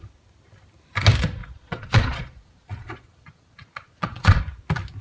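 Walnuts crushed between a container's bottom and its lid: several sharp, irregular knocks and crunches, the loudest about three-quarters of the way through.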